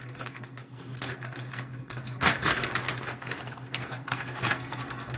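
Plastic bag of shredded cheddar cheese being handled and opened: scattered crinkles and light clicks, loudest about halfway through.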